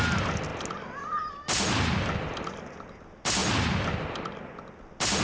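Four gunshots, one about every two seconds, each a sharp bang followed by a long echoing decay.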